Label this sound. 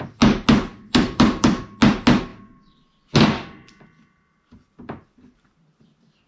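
hammer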